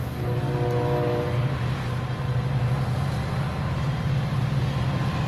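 Metra commuter train running on the tracks close by: a loud, steady low rumble, with faint steady tones over it in the first second or so.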